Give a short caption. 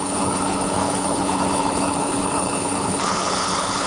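Engine and propeller of a single-engine floatplane, heard from inside the cockpit as a steady loud drone.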